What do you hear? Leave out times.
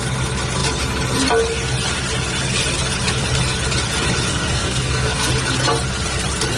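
Fully automatic horizontal band saw cutting metal bar stock with coolant flowing on the blade: a steady hiss of the cut over a low motor hum, with scattered sharp ticks.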